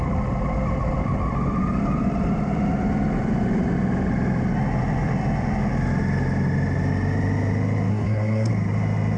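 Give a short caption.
Honda Africa Twin motorcycle riding at road speed, its engine note rising and falling with wind rush on a tank-mounted camera.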